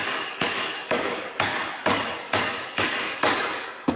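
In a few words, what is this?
hammer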